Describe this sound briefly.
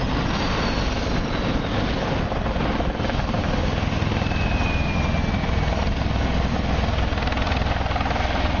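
Eurocopter EC120 Colibri helicopter coming in and hovering low over the pad to land: steady, close rotor and turbine noise with no break.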